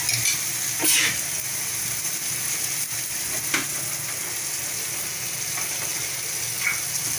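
Onion-tomato masala sizzling in oil in a steel kadhai, a steady frying hiss. A spoon scrapes against the pan a few times, most loudly about a second in.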